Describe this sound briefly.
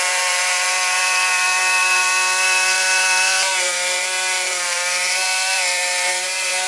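Black & Decker jigsaw with a carbide-tipped blade cutting fiber-cement (Hardie board) siding: the motor's steady whine and the rasp of the blade through the cement board.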